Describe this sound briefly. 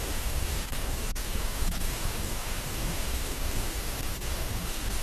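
Loud, steady static hiss from the nest camera's microphone.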